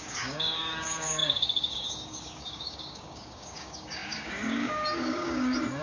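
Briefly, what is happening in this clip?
Sheep, ewes and lambs, bleating over and over: about a dozen short wavering calls, some deeper and some higher.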